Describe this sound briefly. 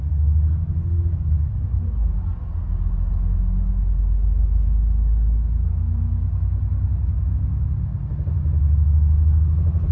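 Bus engine and road rumble heard from inside the cabin while the bus is under way, the engine note rising and falling as it drives.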